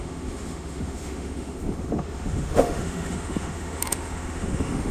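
Motorcycle engine running steadily while riding, with wind buffeting the microphone and a few brief bumps and clicks along the way.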